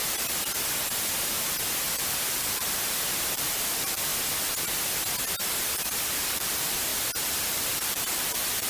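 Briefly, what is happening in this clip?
Steady white noise: an even, unchanging hiss.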